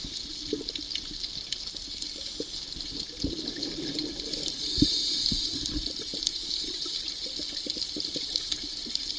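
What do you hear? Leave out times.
Scuba diver breathing through a regulator underwater.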